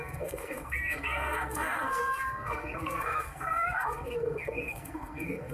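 Young Aseel chickens calling: many short, high calls overlapping and coming one after another throughout.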